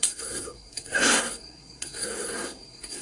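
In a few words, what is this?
utensil scraping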